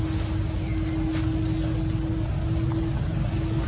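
Outdoor ambience of insects chirring steadily in a high, pulsing line, over a steady low hum and a low rumble, with a couple of faint ticks.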